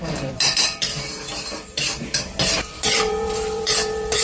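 A metal utensil clinking and scraping against a metal pot as food is stirred, with several sharp knocks. From about three seconds in the struck pot rings on with a steady tone.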